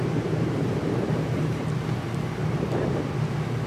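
Wind buffeting a phone's microphone outdoors: a steady rushing noise with a constant low hum underneath.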